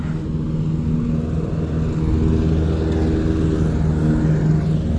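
Engine of the moving vehicle carrying the camera, running steadily with a low hum; it gets a little louder about one and a half seconds in.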